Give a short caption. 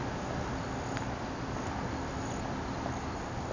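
Steady outdoor noise with a low rumble from a handheld camera carried at walking pace, with a couple of faint clicks and a few faint, brief high-pitched chirps.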